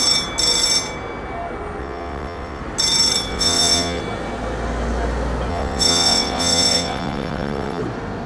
I noticed quite recently, while out walking, that when the telephone rings at this old salvage yard, an external bell on the outside of the building lets the proprietor know. Presumably this is so that if working outside, a phonecall won't be missed, but the texture of the sound like everything in the salvage yard has an amazingly vintage feel to it, as though it is ringing to us from another time in history. You can also still hear from this distance some reflections off the walls and buildings of the beautiful bells of St. Giles and the Thursday evening practice of the bell-ringers.